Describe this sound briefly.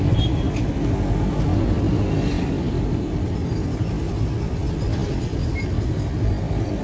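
Steady low rumble of a road vehicle's engine and tyres in motion.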